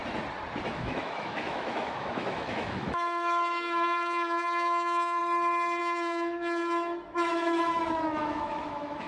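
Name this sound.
train horn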